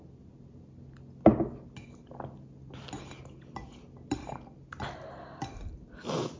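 A drinking glass set down on the table with a sharp knock, followed by chopsticks clinking and scraping against a ceramic plate as noodles are stirred and lifted.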